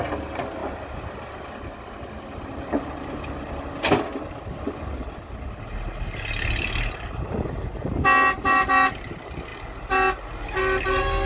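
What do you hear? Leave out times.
Diesel engines of an excavator and a loaded dump truck running.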